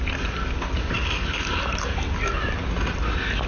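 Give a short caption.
Someone chewing a mouthful of crunchy cinnamon cereal squares in almond milk.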